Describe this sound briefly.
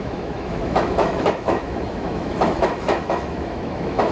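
New York City subway train running with a steady rumble.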